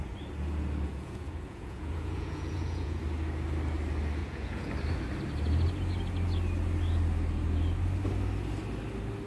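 A steady low rumble, swelling toward the middle and easing near the end, with a few faint high chirps about halfway through.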